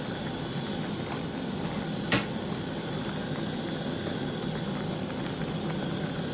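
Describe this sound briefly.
A pot of beef and pork sinigang soup boiling steadily, bubbling at a constant level, with four brief sharp clicks along the way.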